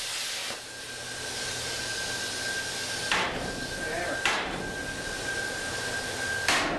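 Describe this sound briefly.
Plasma cutter hissing steadily, with a thin high whine, as it cuts metal plate.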